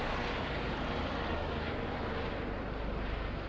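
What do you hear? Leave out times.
Airbus (Eurocopter) EC135 twin-turbine helicopter flying overhead and away.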